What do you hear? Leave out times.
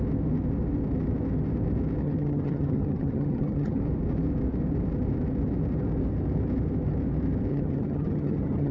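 Steady cabin noise of an Airbus A320-214 in flight, heard from inside at a window seat: an even, deep drone of its CFM56 engines and the airflow over the fuselage, unchanging throughout.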